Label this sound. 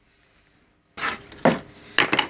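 jigsaw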